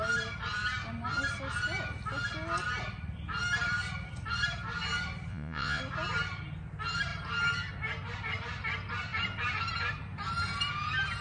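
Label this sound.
birds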